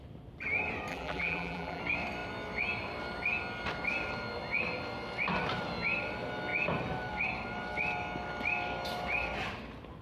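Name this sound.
scissor lift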